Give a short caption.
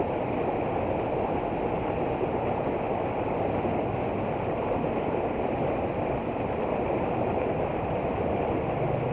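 Shallow stream running over rocks: a steady rush of water.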